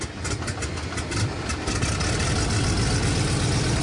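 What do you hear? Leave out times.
Radial engines of a B-17 Flying Fortress, four Wright R-1820 Cyclones.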